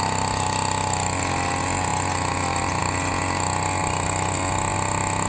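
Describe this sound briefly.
Small petrol engine on a wheeled frame running steadily at high speed, driving a long shaft to a rotary tiller head whose tines churn through dry soil.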